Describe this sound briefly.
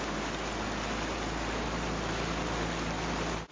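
Steady rush of water and wind noise with a low steady hum beneath it, as heard while moving alongside racing kayaks on the water.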